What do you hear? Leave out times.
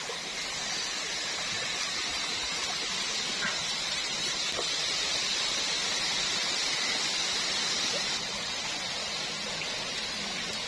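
A steady hiss with a few faint scattered clicks.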